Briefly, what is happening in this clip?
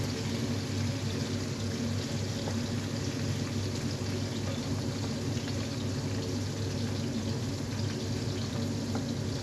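Potato and eggplant pieces frying in a pan, sizzling steadily over a steady low hum.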